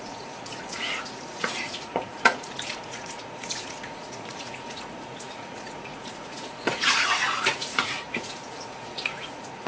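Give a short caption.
Thin stream of tap water from a sink sprayer running and dripping onto a wet wooden cutting board while a spear squid mantle is rinsed and handled.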